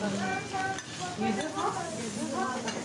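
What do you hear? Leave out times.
Steak, sliced garlic and onion sizzling on a steel teppanyaki griddle, a steady hiss of frying.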